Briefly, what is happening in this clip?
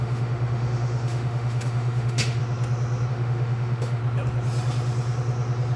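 A steady low machine drone with a fast pulsing beat, like an idling engine.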